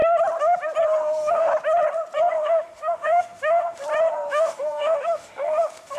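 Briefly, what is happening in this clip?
A pack of beagles baying together on a rabbit track, several hound voices overlapping in quick, continuous bawls.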